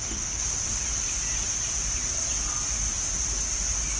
Soundscapes > Nature
Forest Ambience, Chiang Mai, Thailand (March 7, 2019)
This is a field recording of a forest in Chiang Mai, Thailand, captured on March 7, 2019. You can hear the natural soundscape, including birds, insects, and distant rustling leaves.
ambience, birds, Chiang, field, forest, insects, jungle, Mai, nature, recording, Thailand, tropical